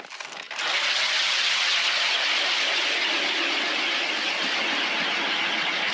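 Power ice auger starts up about a second in and drills steadily down through lake ice, its blades making an even grinding hiss. It is cutting smoothly, "like butter".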